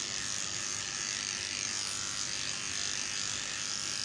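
Electric dog-grooming clipper running steadily as its blade shaves close through a dog's matted coat.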